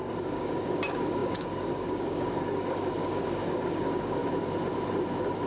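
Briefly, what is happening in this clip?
Steady running noise of a Fuchs armoured vehicle.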